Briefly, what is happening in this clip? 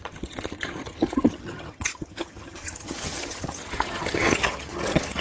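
Close-miked eating of braised pork trotters: chewing and irregular wet clicks from the mouth, with crinkling of disposable plastic gloves as the meat is pulled apart.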